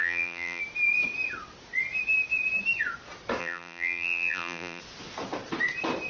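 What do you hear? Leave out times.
A five-week-old Aussiedoodle puppy whining.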